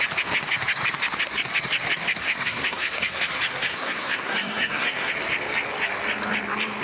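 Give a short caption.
American Flyer S-gauge toy train with a Northern steam locomotive running on its track, heard close up from a car riding in the train: a fast, even rhythmic clatter over a low motor hum.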